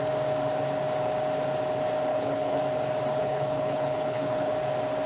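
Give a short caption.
Refrigeration training rig with clear glass tubing running: a steady mechanical hum from its fans and compressor, with a pronounced steady whine above it.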